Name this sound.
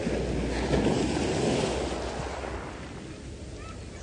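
ocean waves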